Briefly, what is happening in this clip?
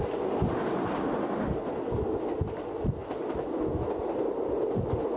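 State Railway of Thailand passenger train running on the rails, heard from aboard: a steady rumble with many irregular clacks of the wheels over the rail joints.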